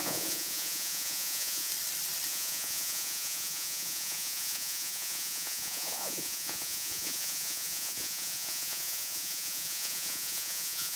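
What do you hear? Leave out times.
Beef smash burger patties sizzling steadily in their fat on a hot flat-top iron griddle, just after being flipped.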